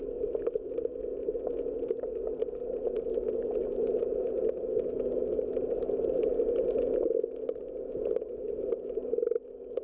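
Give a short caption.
Underwater sound heard through the camera: a steady muffled hum with many scattered sharp clicks and crackles.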